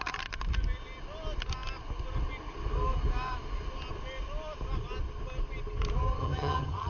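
Wind rumbling on the microphone, with short calls from the men hauling a beach-seine net rope along the sand.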